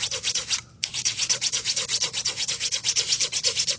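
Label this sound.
sanding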